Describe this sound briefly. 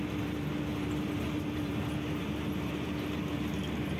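Truck driving along the road: the engine runs at a steady drone with a constant hum, mixed with road noise.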